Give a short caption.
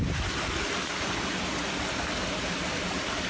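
Heavy rain mixed with hail falling on cars and pavement: a dense, steady hiss.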